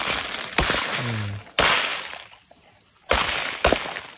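A large knife chopping into a chunk of dry earthen termite nest, about five sharp blows, each followed by a brief crumbling of soil as the nest breaks apart.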